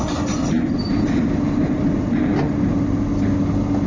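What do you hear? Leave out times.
Komatsu crawler excavator's diesel engine running steadily at working revs while it digs in broken concrete rubble.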